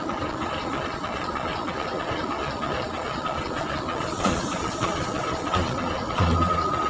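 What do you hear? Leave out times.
Wheel loader's diesel engine running as it tips stone chips from its bucket into a lorry's tipper body, with a steady rushing hiss of the chips.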